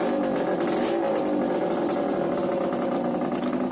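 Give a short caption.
Yamaha DTR 125 single-cylinder two-stroke engine, fitted with an aftermarket Big One exhaust, running steadily and loud.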